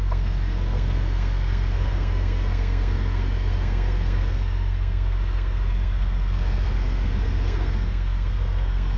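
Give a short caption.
Semi-truck diesel engine running at low speed while the rig is manoeuvred and backed, heard from inside the cab as a steady low rumble.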